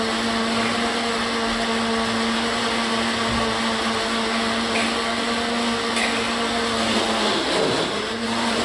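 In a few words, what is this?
blender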